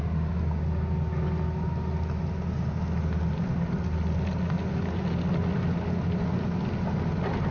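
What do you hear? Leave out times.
Tata Hitachi Zaxis excavator's diesel engine running steadily under load while it digs a rocky road cut. A few sharp knocks of the bucket striking rock.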